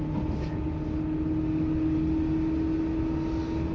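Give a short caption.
Seibu 2000 series electric train running.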